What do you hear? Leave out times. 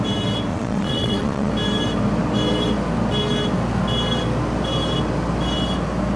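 JCB 3DX backhoe loader's diesel engine running as it works through a shallow river.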